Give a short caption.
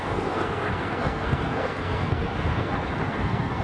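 Wind rushing over the microphone together with road noise from rolling on asphalt during a fast downhill skateboard run, steady throughout.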